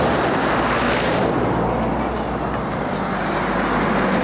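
Road traffic: a passing vehicle's noise swells about a second in and fades away, over a steady low drone.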